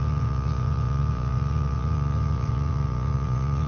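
Aquarium pump humming steadily: a constant low hum with fainter higher tones stacked above it.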